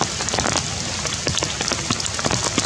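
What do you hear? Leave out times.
Steady rain falling on tree leaves: an even hiss with many irregular drops ticking and pattering.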